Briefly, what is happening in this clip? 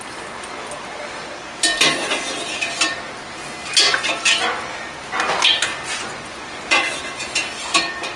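Kitchenware knocking and clinking as cooked spaghetti is lifted from a metal pot into a ceramic bowl with a plastic pasta server. There are several sharp knocks.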